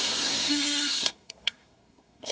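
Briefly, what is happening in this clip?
Power drill boring small airflow holes into the bottom of a redwood box. It runs in three spells.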